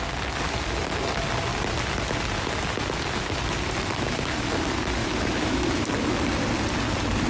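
Rain falling on a vehicle's front window glass: a steady hiss with many separate sharp ticks as single drops strike. From about halfway, a low rumble builds beneath it and grows slightly louder.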